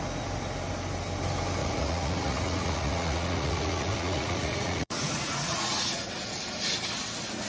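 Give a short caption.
Fire engine running, a steady engine drone with a low hum.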